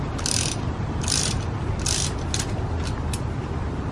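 Hand ratchet wrench clicking as it is worked on the end of a coilover strut: three short runs of ratcheting about a second apart, then a few quick single clicks near the end.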